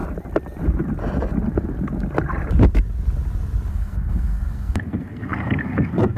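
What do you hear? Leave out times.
Wind buffeting a phone's microphone on a kayak out on open water, starting abruptly a moment in, with sharp knocks and splashes now and then from the paddling.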